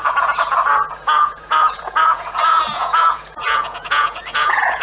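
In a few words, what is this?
bird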